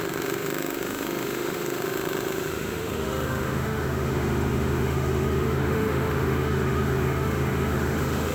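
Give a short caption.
A homemade mud motor's Harbor Freight air-cooled vertical-shaft engine runs under throttle, driving the long-tail prop so the boat is underway, with water wash behind.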